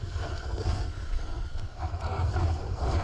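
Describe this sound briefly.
Wind rushing over a GoPro's microphone during a ski descent, a steady low rumble, with irregular scrapes of skis on snow through the turns.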